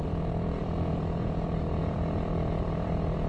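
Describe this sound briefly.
Motorcycle engine running steadily under way.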